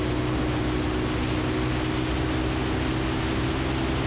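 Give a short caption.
Can-Am Renegade 1000R's Rotax V-twin, with a Two Brothers dual exhaust and an ECU remap, running at high revs at speed, with heavy wind rush on the microphone.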